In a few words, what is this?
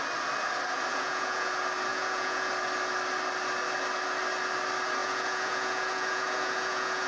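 shop vacuum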